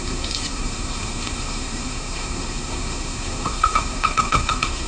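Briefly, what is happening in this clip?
Pigment measuring scoop clicking and tapping against its jar while a scoop of powder is taken and packed. Faint handling.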